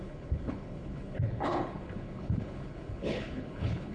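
Handling sounds at a lectern: a few dull knocks and two brief rustling swishes, like paper or book pages being shifted, about a second and a half and about three seconds in.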